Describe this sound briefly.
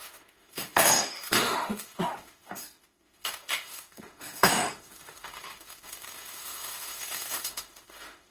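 Handling noises at a kitchen counter: several sharp clatters and crinkles of a plastic food tray and bag being moved.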